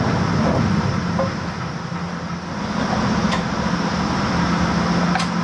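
A steady low mechanical hum with a couple of light clicks in the second half.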